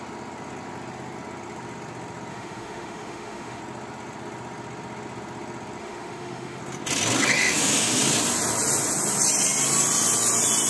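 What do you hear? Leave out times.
Wood-Mizer LT35 HD portable sawmill running steadily.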